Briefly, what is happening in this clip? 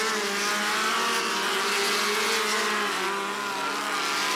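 Several small race cars' engines running hard together on a dirt track, their pitches rising and falling against each other as the cars accelerate and ease off through the turns.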